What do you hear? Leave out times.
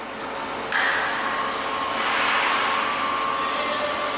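Automatic pallet dispenser on a coil packing line.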